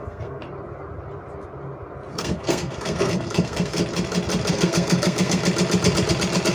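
Black domestic straight-stitch sewing machine running a line of top stitching. About two seconds in, a fast, even clatter of stitches starts, about ten a second, and keeps going.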